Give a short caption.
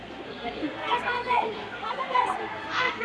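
Many people talking at once: indistinct chatter of several voices.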